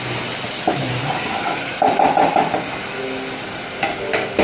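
Chili paste sizzling in a small saucepan as it is stirred and sautéed, a stage where it is cooked until the oil separates. A quick run of utensil knocks and scrapes in the pan comes about two seconds in, and a few more clicks come near the end.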